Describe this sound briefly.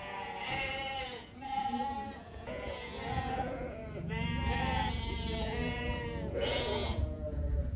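A penned flock of ewes and lambs bleating, many loud calls overlapping one another.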